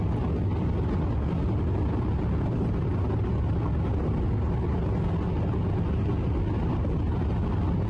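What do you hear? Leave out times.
Steady low rumble of tyre and road noise inside a car moving at freeway speed.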